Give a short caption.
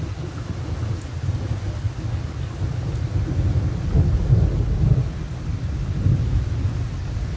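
Thunder rolling over steady rain.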